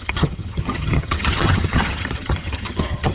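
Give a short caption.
Irregular knocks and clatter, typical of scrap metal and debris being handled and thrown about.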